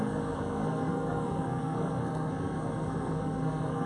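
Mobile cranes' diesel engines running steadily: a low, even hum of a few steady tones over a rushing background.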